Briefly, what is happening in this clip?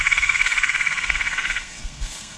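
An animal call.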